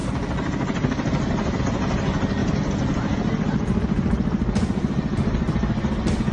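Helicopter overhead, its rotor beating in a fast, steady chop over the engine noise.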